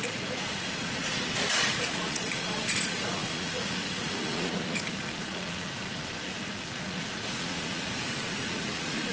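Busy shop room tone: a steady low hum with background voices that cannot be made out. There is a sharp clink just before one and a half seconds in and a fainter one about a second later.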